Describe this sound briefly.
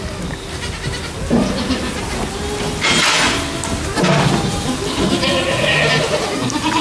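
A herd of goats, adults and kids, bleating in a pen: many separate and overlapping calls of different pitches.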